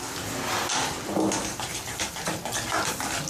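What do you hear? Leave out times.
A bare hand mixing a wet flour-and-cornstarch batter in a glass bowl: irregular scraping and squishing with sharp clicks and knocks against the glass.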